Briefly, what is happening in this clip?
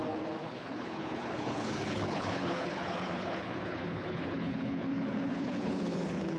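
Historic racing cars passing at speed, one after another. Each engine note sweeps down in pitch as the car goes by, with rising revs between passes.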